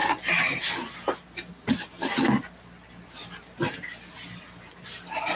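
Paper and cardboard packaging being handled as items come out of a shipping box: rustling with a handful of short taps and knocks, the sharpest about two seconds in.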